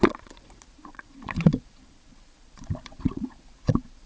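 Water splashing and sloshing in a few short, irregular bursts as a brook trout is released by hand back into the pond, the loudest splash about one and a half seconds in.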